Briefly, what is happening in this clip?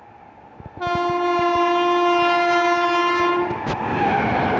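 An express train's locomotive horn sounding five single-pitched blasts as the train approaches at speed, each louder than the last, the last two long.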